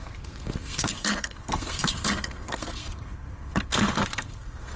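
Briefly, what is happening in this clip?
Rusty scrap metal and chain pulled from a creek clanking and jingling as it is gathered up, a string of irregular sharp knocks.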